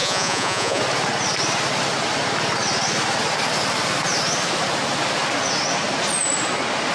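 Outdoor ambience: a steady hiss with short high chirps repeating about once a second. A sharp click comes just after the start, and a short falling high whistle near the end.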